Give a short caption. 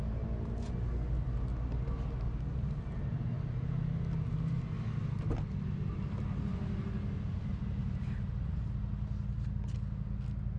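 Steady low rumble of a car engine running, with a few light clicks.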